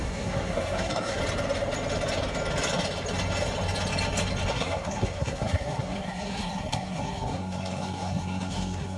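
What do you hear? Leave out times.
Compact tractor engine running steadily while its hydraulics drive a homemade vibrating roller drum, giving a steady low hum.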